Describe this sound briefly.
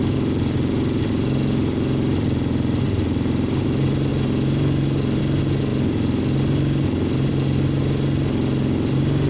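1973 Triumph Bonneville T120's 650 cc parallel-twin engine running steadily at idle as it warms up on its first run with newly fitted Wassel carburettors.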